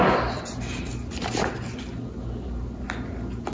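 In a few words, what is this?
scissors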